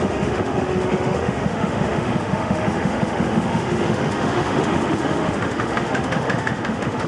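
Svoboda DK15 vintage tractor's engine running with a steady, rapid chugging as the tractor drives past.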